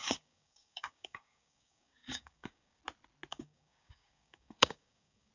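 A short rustle, then scattered small clicks and taps from handling an AR-15 rifle, about one a second, the loudest about four and a half seconds in.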